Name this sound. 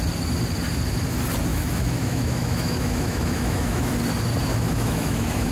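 insect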